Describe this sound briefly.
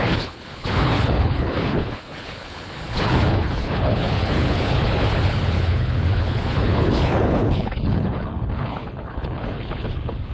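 Heavy wind rushing over the skydiver's camera microphone in freefall.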